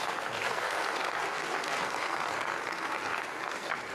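Audience applauding: many hands clapping together, starting at once and dying down near the end.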